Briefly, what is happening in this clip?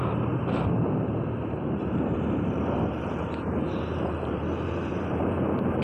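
Honda Revo 110 motorcycle's single-cylinder engine running steadily while riding, under a dense rush of wind on the chest-strapped phone's microphone.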